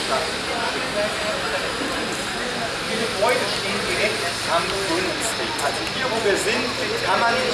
Hühnermarkt, Frankfurt am Main, Deutschland - 14th of August 2018 Teil 2
Walk from the fountain at Hühnermarkt, down the 'Königsweg', where German Kaiser used to walk after they became Kaiser - again several chats, spanish among others and a tourist guide - in the background a construction site, finishing the 'old town-project'.